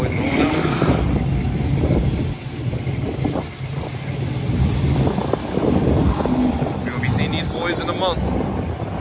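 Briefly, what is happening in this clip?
Several cars' engines running and pulling away, with a low wind rumble on the microphone.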